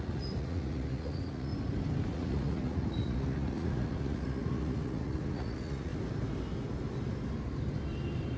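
Road traffic crossing a railway level crossing: motor scooters and small vans passing close by, a steady mix of engine and tyre noise.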